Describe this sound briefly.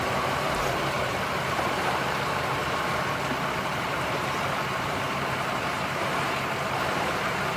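Yamaha 115 outboard running at low throttle with its propeller churning water, holding the boat onto its trailer.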